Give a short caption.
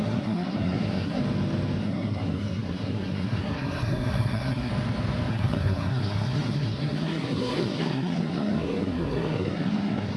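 Heavy diesel engine of a tracked armoured vehicle running continuously, its note rising and falling several times over a steady whine.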